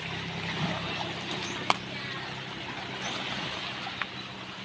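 Small waves lapping against a concrete seawall and rocky shore, a steady wash of water. There is a sharp click about two seconds in and a fainter one near the end.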